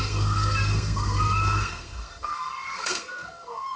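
Ford pickup truck engine running steadily with a low hum, then shut off about two seconds in. About a second later comes one sharp click, the truck's door latch opening.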